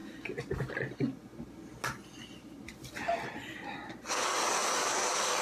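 Nearly empty can of aerosol whipped cream spraying, a loud steady hiss that starts suddenly about three and a half seconds in. Before it, one sharp click.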